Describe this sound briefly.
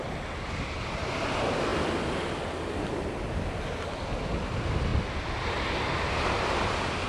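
Small ocean waves breaking and washing up a sandy beach. The surf swells and eases.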